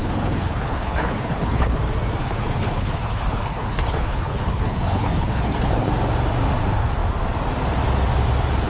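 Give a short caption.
City road traffic: a steady rumble of engines and tyres from vehicles driving along the street.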